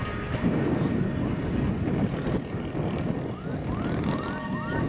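Many motorcycle engines running and revving as a crowd of motorbikes crosses a railway level crossing. From about three and a half seconds in, a vehicle siren starts a fast, repeating rising yelp.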